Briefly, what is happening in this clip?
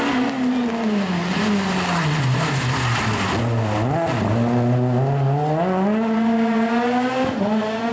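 Rally car engine at high revs.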